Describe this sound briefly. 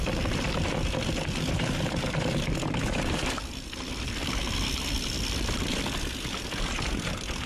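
Mountain bike in motion on a rough trail: wind buffeting the microphone over the rattle and crunch of the bike, with many small knocks.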